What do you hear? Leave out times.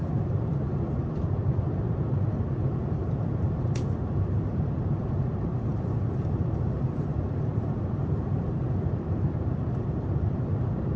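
Steady, low cabin drone of an Airbus A350-900 airliner in flight, from airflow and engine noise heard inside the passenger cabin.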